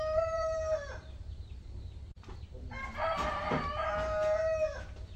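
A rooster crowing twice. The first crow ends about a second in and the second comes about three seconds in; each is a long call held on one pitch that drops at the end.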